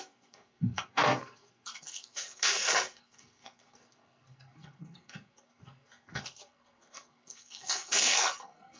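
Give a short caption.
Hockey trading cards and their packaging handled on a glass counter: an uneven run of short rustles, flicks and taps.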